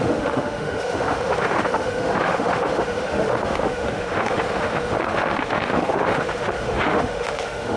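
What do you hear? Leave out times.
Wind rushing over the microphone of a camera on a road bike during a fast downhill run, over the bike's tyre and road noise and a steady hum.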